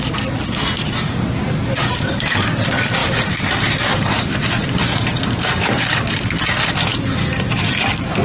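Cockle clam shells clicking and clinking against a serving spoon and a stainless steam-table pan as they are scooped out of broth: a string of sharp, irregular clicks over a low, steady hum of room noise.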